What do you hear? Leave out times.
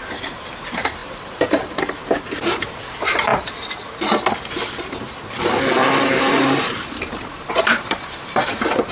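Wooden barrel staves of oak and mulberry clicking and knocking against each other and against a metal hoop as they are fitted into the ring one at a time.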